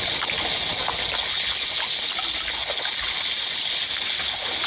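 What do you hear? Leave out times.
Steady trickle of running water into a pond, with a few faint small splashes.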